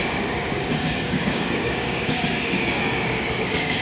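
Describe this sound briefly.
Tobu Tojo Line electric commuter train passing close by: a steady rumble of wheels on the rails, with a thin, high wheel squeal that slowly falls in pitch.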